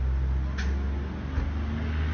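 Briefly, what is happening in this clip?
A vehicle engine idling with a steady low rumble.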